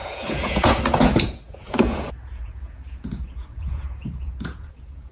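Clicks and taps at a computer desk: two sharp knocks about a second in and another soon after, then scattered light ticks like keys and mouse buttons being pressed.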